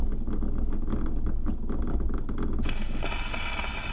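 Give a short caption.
Vinyl record surface noise.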